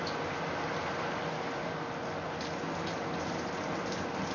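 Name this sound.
background noise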